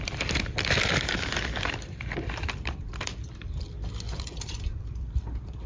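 Crinkling and rustling as something is handled, loudest about half a second in, with a few scattered light clicks.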